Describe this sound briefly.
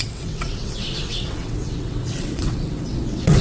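A small soft-faced hammer tapping out the barrel pin of a Beretta 950 .22 pocket pistol's aluminium frame.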